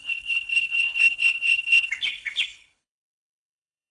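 A bird calling: a fast, even trill on one high note, followed by two or three quick downward-slurred notes. It cuts off suddenly about three seconds in.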